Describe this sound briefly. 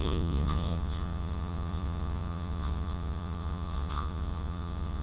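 Steady electrical mains hum on the recording, with scattered computer keyboard keystrokes as a command is typed into a terminal.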